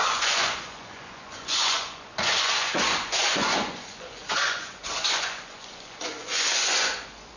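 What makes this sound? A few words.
plastering trowel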